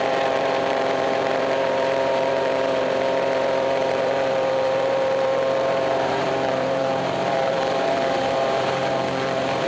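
Sportcopter II gyroplane's engine and pusher propeller running steadily as it rolls down the runway, the tone shifting slightly about five and a half seconds in.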